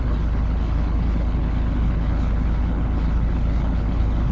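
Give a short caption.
Diesel railcar running along the line, a steady low rumble heard from inside the driver's cab.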